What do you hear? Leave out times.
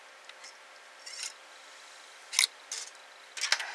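0.8 mm copper wire being bent with small pliers and fingers against a sheet of paper.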